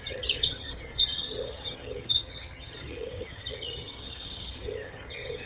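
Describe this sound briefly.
Birds chirping and calling over steady outdoor background noise.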